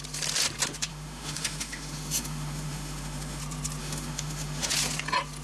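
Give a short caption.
Small metal machine parts, bolts and hand tools clinking and rattling as a small grinding machine is taken apart on a steel workbench. The sound comes as irregular clusters of light clicks and clinks over a steady low hum.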